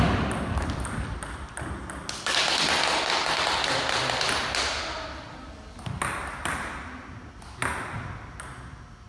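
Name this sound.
table tennis ball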